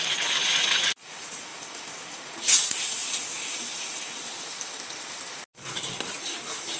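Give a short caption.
Chicken pieces deep-frying in hot oil in a steel wok.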